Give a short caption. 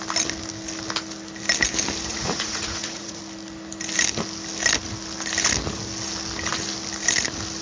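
Vacuum cleaner running with a steady motor hum, its bare metal wand sucking fluff and small hard debris off carpet. Frequent irregular clicks and rattles as grit and beads shoot up the tube.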